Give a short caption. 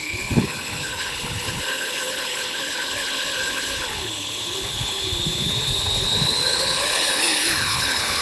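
Blade SR electric RC helicopter: the motor's high whine and the rotor blades whirring as it hovers.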